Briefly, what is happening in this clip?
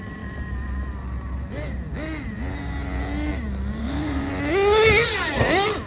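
Small glow-fuel engine of an XTM X-Cellerator nitro RC truck, running on methanol and castor oil with no nitro, revving up and down as the truck is driven.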